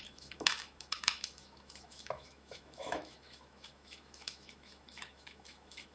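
Small Torx T9 screwdriver turning a housing screw out of a SIKA P40.2 pneumatic test pump's body, along with handling of the pump: faint, irregular small clicks and scrapes.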